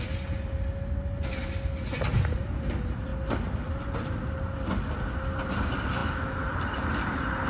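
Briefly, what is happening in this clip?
Garbage truck working a curbside stop.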